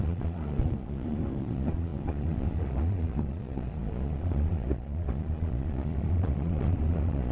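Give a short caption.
Great Orme Tramway's cable-hauled tramcar running on its rails: a steady rumble and rattle of wheels on track.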